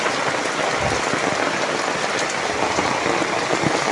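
Steady wash of water noise from floodwater covering a village lane, with rain falling on it.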